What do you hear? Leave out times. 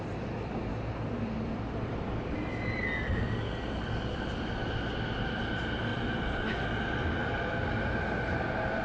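Toei 10-300 series subway train heard from inside the car: a steady rumble of wheels and track.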